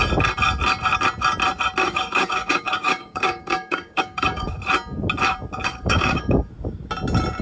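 Chipping hammer knocking and scraping slag off a fresh gasless flux-core weld bead on thin steel square tubing: a rapid run of metal-on-metal strikes, each leaving the hollow tube ringing at the same few pitches. The strikes pause briefly, then a shorter burst follows near the end.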